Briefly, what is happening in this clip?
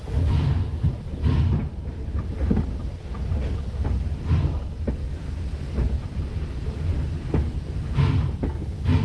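Pennsylvania Railroad #331 steam locomotive running along the track, heard from its pilot: a steady low rumble of wheels and running gear, with irregular sharp clacks and knocks from the wheels on the rails.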